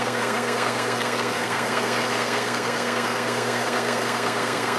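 Metal lathe running steadily, its spindle spinning a three-jaw chuck that holds a small brass part: an even motor and spindle hum with a few fixed tones over a steady hiss.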